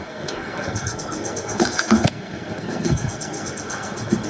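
Two sharp clicks of hand measuring tools against the wooden workpiece about two seconds in, as a curved table leg is measured and marked out. A faint high-pitched pulsing repeats evenly underneath.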